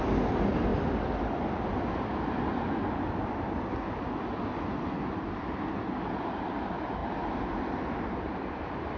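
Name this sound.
road traffic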